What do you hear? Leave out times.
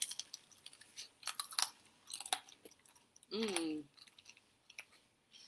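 Close-up chewing of a crispy fried hot wing, the breading giving many quick, sharp crunches.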